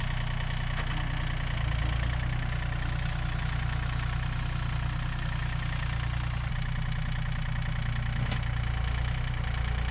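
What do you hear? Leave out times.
John Deere 3025D compact tractor's three-cylinder diesel engine running steadily under load while the loader pulls a small tree out of the ground on a chain. A few sharp clicks come now and then.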